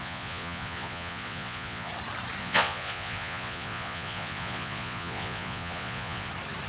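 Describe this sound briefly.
Shallow water running steadily over a concrete spillway floor.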